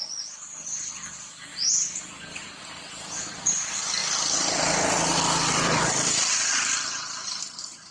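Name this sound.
bird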